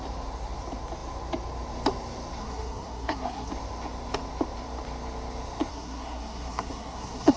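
Light, irregular clicks of a screwdriver and hard plastic air intake parts being worked on in a car's engine bay, about eight over the stretch, the sharpest near the end, over a steady low hum.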